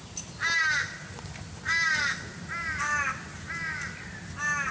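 A bird calling five times, each call a short cry that bends down in pitch; the first two are the loudest.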